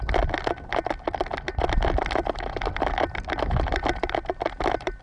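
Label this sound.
footsteps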